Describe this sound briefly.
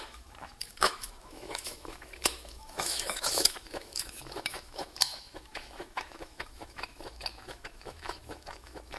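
Close-miked chewing of crisp food, a dense run of short crunches, louder in a few stretches.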